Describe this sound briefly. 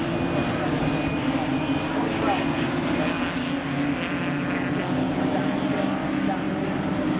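Several BMW 3 Series race cars passing in a close pack, engines revving up and down through the corner and accelerating away.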